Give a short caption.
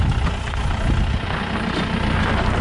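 Mahindra Bolero 4x4's diesel engine running at low speed as it crawls over a rough dirt and rock trail, with a few short knocks.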